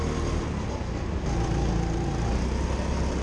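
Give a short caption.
Go-kart's small engine running hard on a lap.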